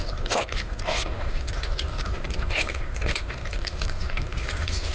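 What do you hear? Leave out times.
Close-miked eating of sauce-covered chicken: biting, tearing meat with gloved hands, and wet chewing, heard as irregular clicks and crackles with louder clusters now and then, over a steady low hum.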